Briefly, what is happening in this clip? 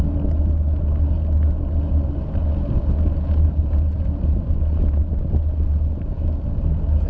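Steady low wind rumble on a bicycle camera's microphone while riding, with road and tyre noise underneath.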